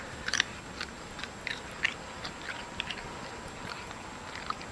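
An animal chewing and crunching food: a run of small, irregular crunches.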